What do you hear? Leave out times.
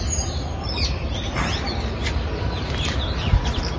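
Small birds chirping, many short high calls scattered throughout, over a steady low rumble.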